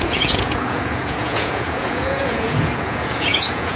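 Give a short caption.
Short, high bird chirps come scattered over a steady background hiss.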